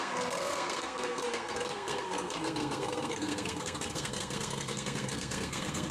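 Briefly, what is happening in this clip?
Johnson outboard motor running.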